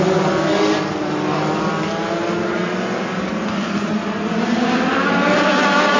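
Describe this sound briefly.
US Legend race car's Yamaha four-cylinder motorcycle engine heard from inside the car.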